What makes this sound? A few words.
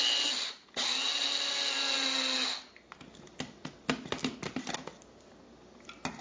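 coffee grinder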